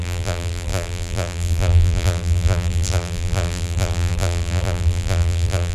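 Steady rain falling, with a rapid, regular tapping of drips about four times a second and a low rumble underneath.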